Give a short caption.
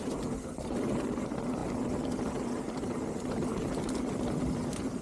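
Mountain bike descending a dirt singletrack at speed: a continuous rush of wind on the mic and tyre noise, with a steady hum and scattered knocks and rattles from the trail.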